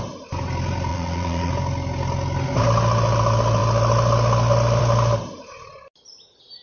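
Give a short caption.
Truck engine sound running steadily.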